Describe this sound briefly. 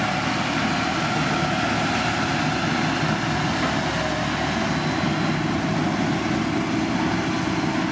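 Motor grader's diesel engine running steadily under load, with several steady whining tones over a dense rumble.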